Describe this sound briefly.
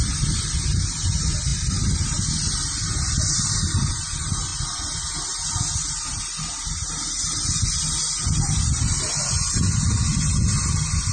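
Ol49 steam locomotive letting off steam in a loud, steady hiss over a low, uneven rumble.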